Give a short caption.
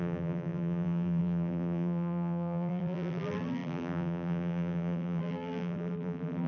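Mazda FD3S RX-7's rotary engine at racing speed on track, its note climbing through the revs and dropping at gear changes.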